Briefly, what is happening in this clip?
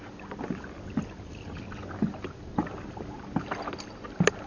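Small fishing boat on open water.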